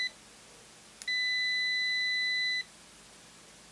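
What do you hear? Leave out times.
Kaiweets ST600Y multimeter's continuity buzzer giving a steady, high, pure beep each time the probe tips touch, with a faint click of the tips just before each beep.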